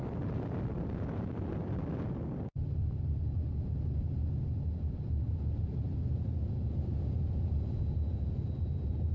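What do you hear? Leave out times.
Cab interior of a Dodge Ram with a 24-valve Cummins 5.9-litre inline-six turbo-diesel under way: a steady low engine and road rumble. The freshly rebuilt 47RE automatic is out on the road.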